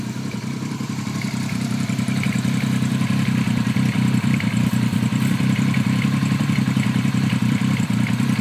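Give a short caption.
Yamaha XS850's air-cooled inline-three idling through a Motad 3-into-1 exhaust.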